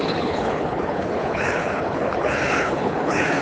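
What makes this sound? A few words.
crow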